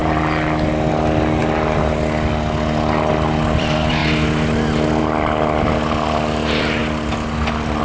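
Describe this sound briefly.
Light propeller aircraft flying aerobatics overhead.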